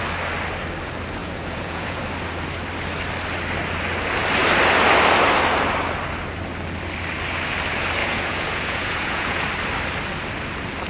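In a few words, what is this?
waves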